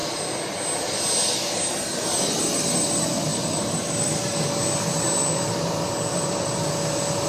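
Jetcat P-220RXi model jet turbine in a large-scale Fiat G91 model, running steadily at low power on the ground: a steady high whine over a rushing exhaust hiss, a little louder from about two and a half seconds in.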